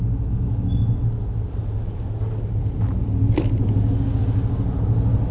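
Low steady background rumble and hum, with one sharp click a little past halfway.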